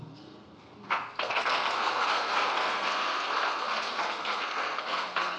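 Audience applauding. The clapping starts suddenly about a second in and keeps going steadily.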